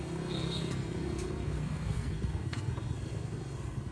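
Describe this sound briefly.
Street traffic with motorbikes running past makes a steady low rumble. Under it is the even hiss of dough cakes frying in hot oil, and a few light clicks.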